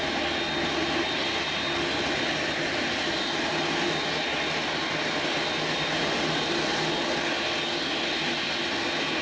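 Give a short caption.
Twin jet engines of a Boeing 777 at high thrust on the takeoff roll.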